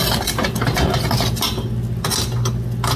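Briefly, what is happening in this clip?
Metal tongs clinking against a stainless steel pan and clam shells as cooked, opened clams are picked out of boiling water: many sharp, irregular clicks over a steady low hum.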